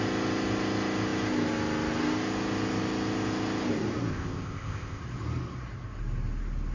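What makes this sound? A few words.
boat engine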